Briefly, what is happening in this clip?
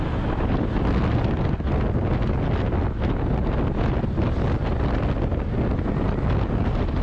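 Wind buffeting a camera microphone on a moving motorcycle: a steady, dense rushing noise heaviest in the low range, with the bike's running and road noise underneath.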